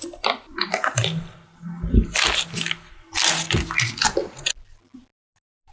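Dry crunching and crackling handling sounds: a run of short crackles and clicks, the loudest about two and a half and three and a half seconds in, stopping about four and a half seconds in.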